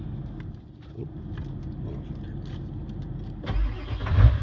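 Ford 7.3 Powerstroke turbodiesel V8 cold-starting: a few quiet seconds with light clicks, then near the end the engine cranks, fires and settles into a steady idle.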